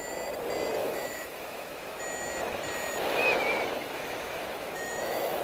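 Paragliding variometer giving its climb tone: runs of short, high beeps, signalling that the glider is still rising. Wind rushes steadily over the microphone underneath.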